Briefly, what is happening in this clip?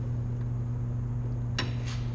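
Scattered metallic clinks and clanks.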